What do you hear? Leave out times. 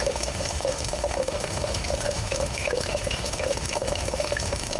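Small forest stream trickling, a thin fall of water pouring and splashing over stones and wet leaves. It runs steady and even, with a constant note under the splashing.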